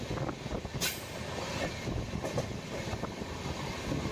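Moving passenger train (12445 Uttar Sampark Kranti Express) heard from on board: a steady rumble with the wheels clattering over the track. There is a sharp crack about half a second in.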